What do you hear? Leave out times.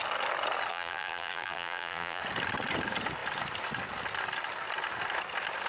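Small electric motor and gearbox of a remote-controlled wooden model dump truck whirring as it drives over asphalt, with a dense clicking rattle from its wooden body and wheels.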